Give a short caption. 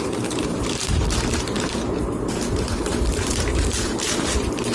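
Thin clear plastic bag crinkling and rustling in irregular crackles as hands work a compact camera out of it.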